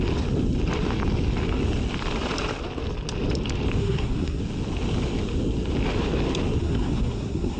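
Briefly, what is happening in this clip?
Riding an Ibis Ripley mountain bike fast down dirt singletrack: wind buffeting the camera's microphone as a steady low rush.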